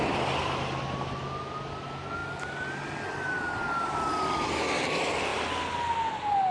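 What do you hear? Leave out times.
An emergency vehicle's siren wailing slowly.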